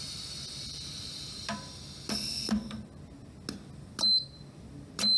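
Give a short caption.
Workpiece-clamping machine cycling: a run of sharp mechanical clacks from its clamps and actuators, some with a brief high ring.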